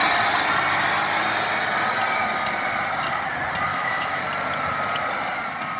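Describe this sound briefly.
Caterpillar 120M motor grader's engine running as the machine drives off, fading steadily.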